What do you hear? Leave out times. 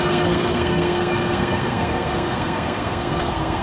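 Intercity Notte passenger train, double-headed by two E402B electric locomotives, running through a station.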